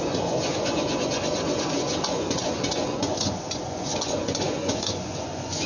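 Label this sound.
wok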